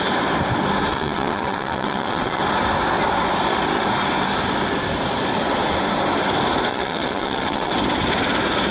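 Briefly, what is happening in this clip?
Eurocopter BK117 twin-turbine helicopter running on the pad before lift-off, rotor turning: a steady turbine whine over rotor noise.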